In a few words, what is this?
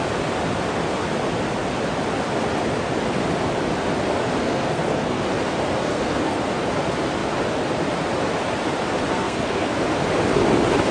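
ocean surf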